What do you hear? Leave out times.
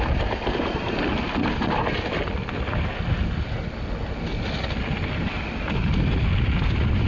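Wind buffeting the microphone as a mountain bike rides down a dirt trail, with tyre rumble and short rattles and clicks from the bike.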